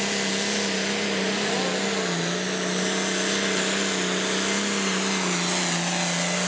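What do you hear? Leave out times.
International Harvester hot farm pulling tractor's diesel engine at full throttle pulling the sled.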